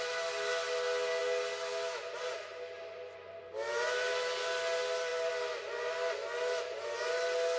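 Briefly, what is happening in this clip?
Steam locomotive whistle sounding a chord of several tones.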